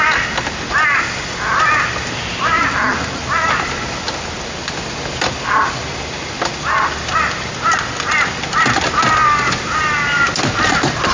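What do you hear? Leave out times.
Crows cawing in repeated series of harsh, arching calls, with scattered sharp clicks and taps.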